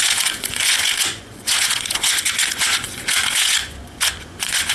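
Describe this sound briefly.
Plastic 3x3 speed cube being turned rapidly by hand during a solve: fast runs of clicking and clacking as the layers snap past each other, broken by a few brief pauses.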